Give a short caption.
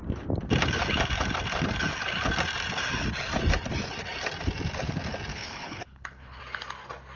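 Toy remote-control pickup truck driving over dirt and gravel.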